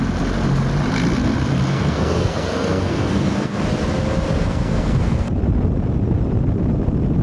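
Suzuki four-stroke outboard motor opened up to full throttle, its note rising as the bass boat speeds up, with wind rumbling on the microphone. About two-thirds through the sound changes to a steady low rumble.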